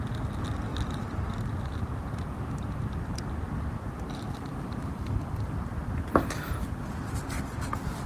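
Acetone being poured into a plastic cup of Paraloid B72 pellets, a steady soft trickle, with a click and brief rustle near the end.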